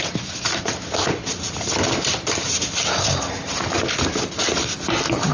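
A deck of tarot cards being shuffled by hand: a steady, irregular run of quick soft clicks and slaps of card against card.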